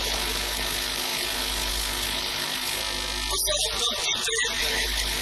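Steady electrical mains hum from the microphone and sound system in a pause of the recitation, with a few short faint noises about three and a half seconds in.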